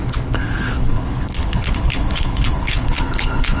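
Childproof cap of a 30 ml glass e-liquid bottle being worked by hand, giving small plastic clicks: two separate ones, then a quicker irregular run of about five or six a second from about one and a half seconds in.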